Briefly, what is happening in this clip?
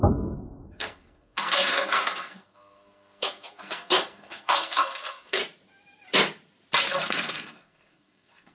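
Lionel O-gauge toy-train accessories going off.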